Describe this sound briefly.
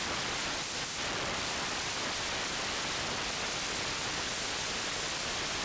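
Heavy wind noise on the microphone of a camera moving along a trail: a loud, even rushing hiss with no distinct events.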